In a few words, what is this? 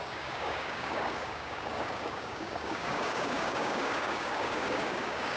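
lake waves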